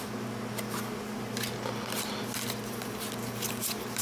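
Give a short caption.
Basketball trading cards being flipped through by hand.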